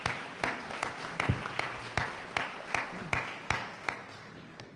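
Applause: sharp, even hand claps close to the microphone, about two and a half a second, over fainter clapping from the audience, dying away about four seconds in.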